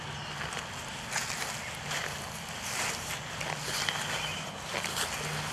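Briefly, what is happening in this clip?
A dog moving about on a grassy lawn outdoors: many small scattered clicks and rustles over a steady background.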